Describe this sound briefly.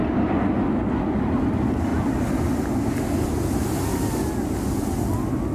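Steady roar of a formation of BAE Hawk T1 jet trainers, each with a single Adour turbofan, flying overhead.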